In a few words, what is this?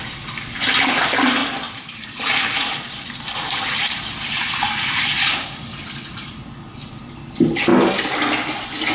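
pouring water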